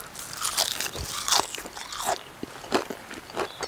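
A person biting and chewing a raw wild sweet pea shoot: a string of short, crisp, irregular crunches.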